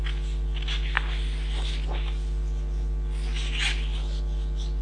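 Sheets of paper rustling in short bursts as pages are handled and turned, the loudest rustle near the end. There is a small click about a second in, over a steady electrical hum.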